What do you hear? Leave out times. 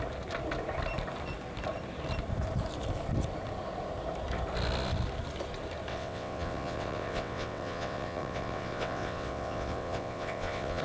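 Garden-scale model train's small electric motor and gearbox running with a steady whine, the wheels clicking irregularly on the track, with a few louder clatters.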